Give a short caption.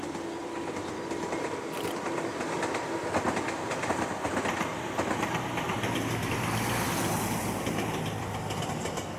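Ohmi Railway 100-series two-car electric train (set 101F) passing, its wheels clattering over the rail joints.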